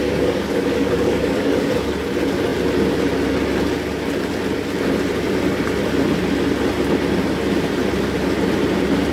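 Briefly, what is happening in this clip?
Vitamix blender motor running steadily while blending soaked sea moss with water into a gel.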